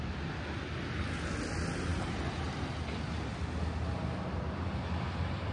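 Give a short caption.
City street traffic on rain-wet roads: a steady low engine rumble.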